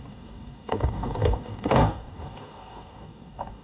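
Handling noise: a few light knocks, then one sharp, loud thump about two seconds in, as objects are moved and bumped right against the recording phone.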